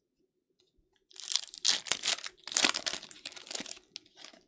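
Foil wrapper of a 2022 Topps Allen & Ginter Chrome baseball card pack being torn open and crinkled by hand: a run of crackling that starts about a second in and fades out near the end.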